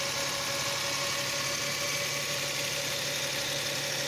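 Steady mechanical hum of a running engine or motor, with a constant low tone and no change in speed.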